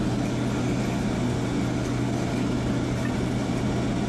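Steady low hum with an even hiss, with no distinct knocks or taps: the background room tone of a workshop.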